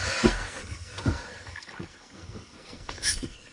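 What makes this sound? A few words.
fishing tackle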